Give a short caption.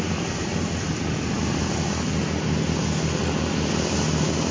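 Airbus A320-214's twin CFM56-5B turbofans running at low taxi power: a steady jet rumble with an engine whine.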